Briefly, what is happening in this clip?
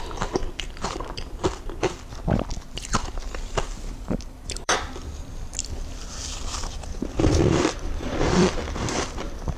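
Close-miked crunching and chewing of soft, powdery ice coated in matcha powder: a rapid, irregular run of crisp crunches.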